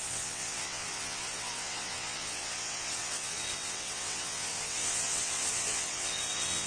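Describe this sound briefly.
Heavy rain falling on a wet road, a steady hiss.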